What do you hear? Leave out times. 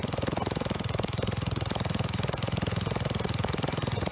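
Petrol engine running an Anest Iwata SUE-152PB single-cylinder air compressor.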